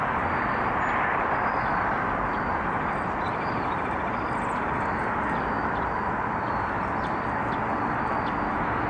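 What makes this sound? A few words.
jet airplane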